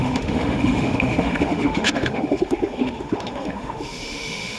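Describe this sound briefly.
Scuba regulator breathing underwater.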